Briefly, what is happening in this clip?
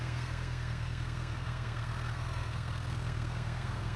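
Honda CBR1000RR's inline-four engine heard from the rider's seat at highway speed. The revs climb.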